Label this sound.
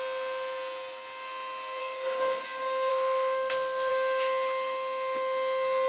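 vacuum cleaner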